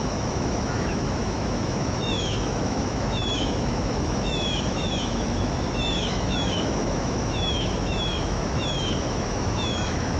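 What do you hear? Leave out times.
Outdoor nature ambience.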